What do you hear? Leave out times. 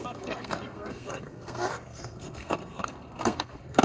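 Skateboard wheels rolling on smooth concrete, broken by sharp cracks of the tail popping and the board landing as flatground tricks are tried.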